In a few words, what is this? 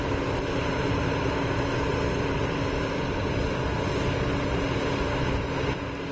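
excavator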